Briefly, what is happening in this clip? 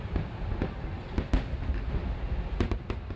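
Fireworks display going off: a string of sharp, irregularly spaced bangs over a continuous low rumble.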